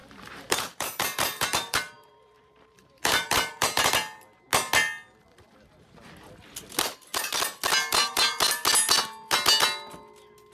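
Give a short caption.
Two shooters' guns firing in rapid strings at steel targets, the hits ringing with a metallic clang after many shots.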